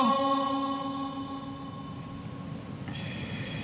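A male reciter's long held note of Quran recitation ends a moment in with a short downward slide. Its echo dies away over the next second or so in a large, reverberant hall, leaving a low room murmur.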